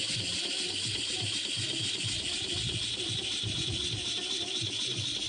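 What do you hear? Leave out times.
Model horizontal mill engine running fast and steadily, its exhaust beating in a quick, even chuff over a constant hiss.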